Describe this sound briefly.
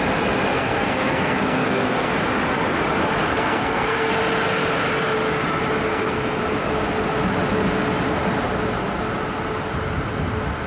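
SJ X40 double-deck electric multiple unit pulling slowly out of the station and passing close by. Its running makes a steady rumble and hiss with a held electric whine, swelling as the cars go past.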